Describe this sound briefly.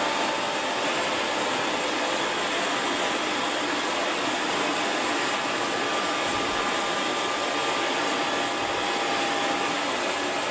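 Bokö milling machine running under power: a steady mechanical running noise from its spindle drive and gearing, with a faint steady whine throughout.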